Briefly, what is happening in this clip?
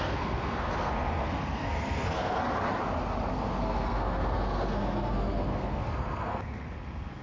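Vehicle noise with wind buffeting the microphone.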